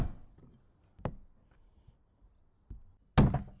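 A heavy kitchen knife chopping lamb ribs into short pieces on a plastic cutting board: three hard chops a second or two apart, the first and last the loudest.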